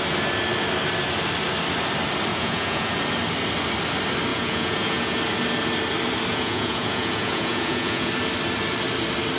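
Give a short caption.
Hoover Max Extract upright carpet washer's motor starting up with a rising whine and running steadily as it is pushed over carpet.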